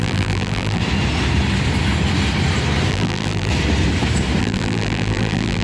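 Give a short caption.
A freight train of covered hopper cars rolling steadily past at close range, wheels rumbling on the rails.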